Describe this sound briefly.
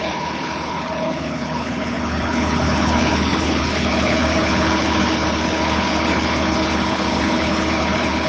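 Generac diesel generator engine running steadily during a load test, with an even engine drone and hum.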